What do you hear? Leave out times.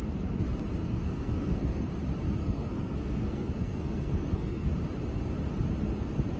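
Steady low rumble of an idling car engine heard from inside the stationary car's cabin.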